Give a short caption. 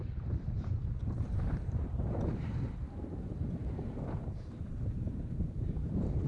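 Wind buffeting the microphone of a skier's action camera during a downhill run: a loud, low, uneven rush. Skis scrape over the tracked snow beneath it.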